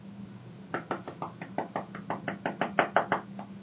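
Fingertips tapping on a smartphone touchscreen, keying numbers into a calculator app: a quick run of about fifteen light taps, around six a second, starting about a second in.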